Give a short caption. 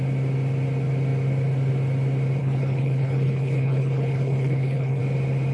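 Turboprop airliner's engines and propellers droning steadily, heard from inside the passenger cabin: a strong, even low hum with fainter steady higher tones above it.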